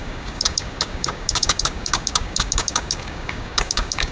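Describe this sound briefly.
A stylus tapping and clicking on a pen tablet during handwriting, in quick faint bursts of clicks.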